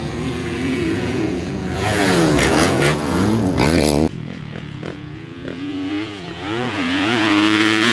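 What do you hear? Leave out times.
Motocross dirt bike engines revving hard and backing off as the bikes ride the track. Several passes.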